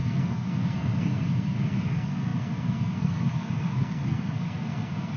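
Wind rumbling on an outdoor nest-camera microphone, a steady low noise that swells and eases in gusts.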